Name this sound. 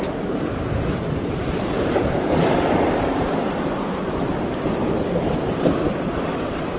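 ocean waves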